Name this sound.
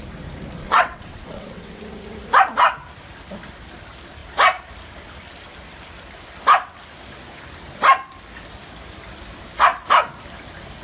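dog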